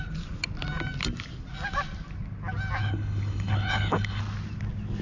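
Geese honking, about five short calls in a row, with one sharp click about a second in.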